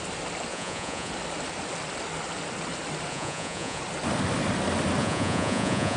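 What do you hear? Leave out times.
Creek water rushing steadily over rocks.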